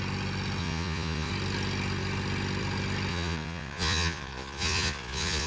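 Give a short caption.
Diesel tractor engines in a tochan tug-of-war, chained back to back and pulling against each other. The engine runs steadily.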